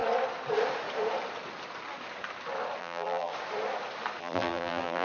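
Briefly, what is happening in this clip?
Water sloshing and splashing in a polar bear's pool as the bear moves under the surface, over a steady rush of water from the pool's inlet.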